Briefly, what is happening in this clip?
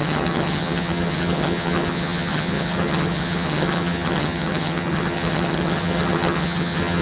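Electric motor and propeller of a Super Cub S RC plane running steadily in flight, heard close up from an on-board camera, a steady drone whose pitch shifts slightly a couple of times. Wind noise over the microphone runs underneath.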